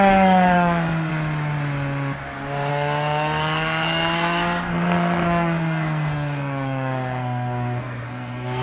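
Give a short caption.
Honda Civic Type R EP3's 2.0-litre i-VTEC four-cylinder engine heard from inside the cabin under hard driving.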